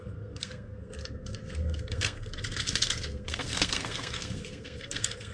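Quick, irregular light clicks and rustling from a kitten batting at a dangling feather wand toy.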